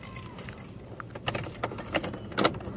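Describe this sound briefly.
Car keys jangling and clicking against the ignition lock as the key is worked in and turned.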